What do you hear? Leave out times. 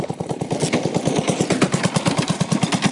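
Go-kart's small gasoline engine running with a rapid train of firing pulses.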